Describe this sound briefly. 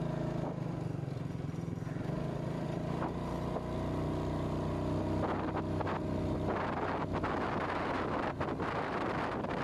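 Wind rushing over the microphone on a moving motorcycle.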